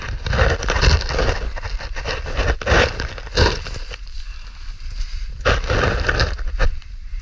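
Irregular scraping, crunching and knocking of a person crawling over rock and dry leaves, with the hand-held camera rubbing and bumping. Busiest in the first half, with a few sharp knocks later, easing off near the end.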